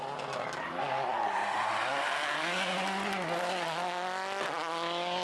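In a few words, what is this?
rally car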